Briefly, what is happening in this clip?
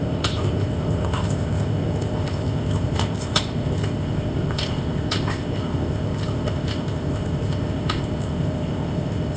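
Eating sounds from a chicken wing dipped in sweet and sour sauce: scattered small wet smacks and clicks of chewing and licking sauce from the fingers, over a steady low hum.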